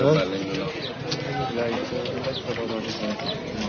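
Indistinct background voices: people talking at a market stall, quieter than close-up speech.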